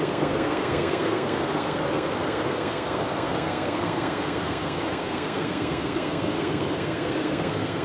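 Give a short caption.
Shallow stream rushing over stones and a small step in its concrete channel: a steady rush of water.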